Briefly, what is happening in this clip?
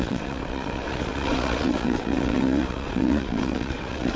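Dirt bike engine running steadily while riding.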